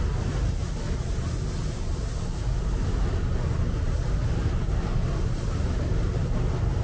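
Paint spray gun hissing steadily as paint is laid on in a heavy coat, with a steady low rumble underneath.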